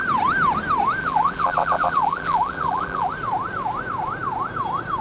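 Police escort car's siren in a fast up-and-down yelp, about three sweeps a second, with a brief rapid stutter about two seconds in, over road and engine noise.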